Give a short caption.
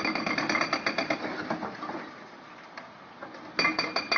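A section of concrete building collapsing under demolition.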